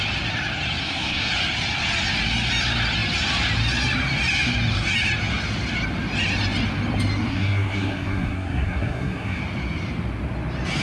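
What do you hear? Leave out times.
A big roosting flock of little corellas calling, many harsh, overlapping screeches at once.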